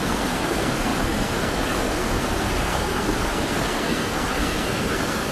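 Mountain valley stream rushing steadily, its water running high after days of heavy rain.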